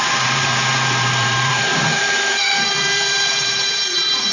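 A CNC router cutting into a wooden board with a small bit: a steady, loud spindle whine and hiss. Lower motor tones rise and fall several times as the machine moves between cuts.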